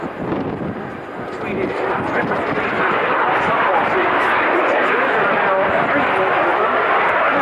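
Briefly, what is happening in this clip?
Jet noise from a Saab JAS 39C Gripen's single Volvo RM12 turbofan during a display, running continuously and rising and falling as the aircraft manoeuvres.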